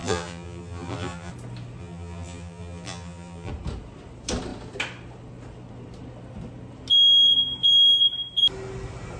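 Smoke alarm beeping shrilly, three quick bursts near the end, set off by smoke from the oven. Before that, clunks as a metal baking pan is set down on the stovetop.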